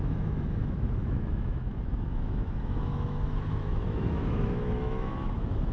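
Ducati Multistrada V4 Pikes Peak's V4 engine pulling hard, its pitch rising as it revs through third gear, then dropping as it shifts up to fourth near the end, with wind rushing over the onboard microphone.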